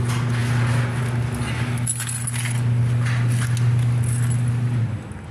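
Garage door opener running with a steady low hum, with scattered metallic clinks and rattles. The hum stops near the end.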